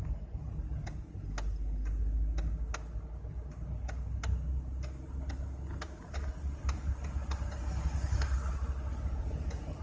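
Car driving on a highway heard from inside the cabin: a steady low rumble of engine and tyres, with sharp clicks every half second or so at uneven spacing, and a brief rise of hiss near the end.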